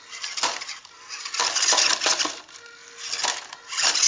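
Micro RC crawler truck clattering and scrabbling over a hill of smooth river pebbles in several bursts of rattling, clinking noise, as it struggles for grip and drives uncontrollably on the steep stones.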